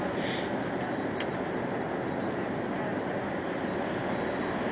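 Steady cabin noise of an Airbus A380 in flight: the even rush of engines and airflow heard inside the passenger cabin, fairly loud. A brief hiss about half a second in.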